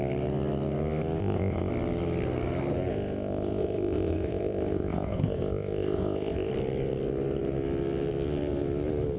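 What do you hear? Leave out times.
Pit bike engine running hard under load on a motocross track, its pitch climbing and dropping again and again as the rider accelerates and backs off through the turns and gears.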